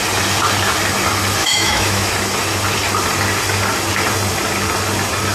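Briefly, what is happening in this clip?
Chicken pieces sizzling in hot oil in a frying pan, a loud, even spattering hiss.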